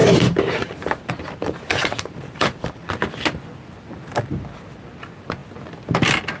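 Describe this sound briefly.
Cardstock being cut on a paper trimmer and handled. Scattered clicks and knocks of the trimmer's arm and blade, with short scrapes of card being slid and cut.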